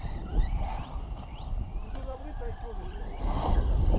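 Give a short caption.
Electric RC buggies' brushless motors whining, the pitch sweeping up and down as they accelerate and brake.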